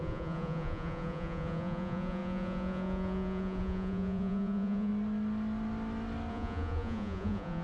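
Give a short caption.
TVR Vixen race car's engine heard from inside the cockpit, pulling hard with its pitch climbing through the gears.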